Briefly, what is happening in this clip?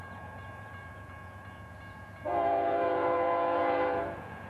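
Approaching BNSF double-stack freight train: a low rumble under a steady ringing of several pitches, typical of an activated grade crossing bell.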